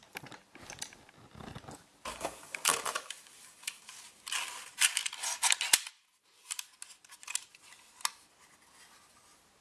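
Handling a plastic four-bay battery charger and its cardboard box: rustling, light knocks and plastic clicks. The sharpest click comes about five and a half seconds in, with the spring-loaded battery contact sliders being pushed and let go, and a few softer clicks follow.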